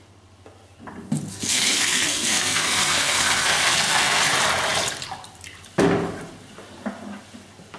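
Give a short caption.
Dirty water poured out of a Numatic George extractor's plastic tank into a stainless steel sink.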